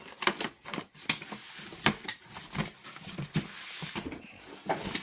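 Cardboard boxes and boxed items being handled and set down: a string of short knocks and rustles.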